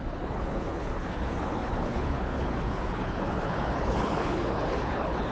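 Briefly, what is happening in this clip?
Street traffic noise: a vehicle passes.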